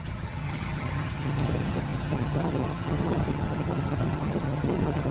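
Golf cart in motion: a steady low rumble of the bouncing ride with wind buffeting the microphone, getting louder over the first couple of seconds.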